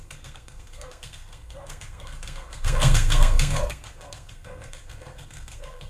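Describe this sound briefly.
Computer keyboard typing, a steady patter of faint key clicks picked up only a little by a condenser microphone.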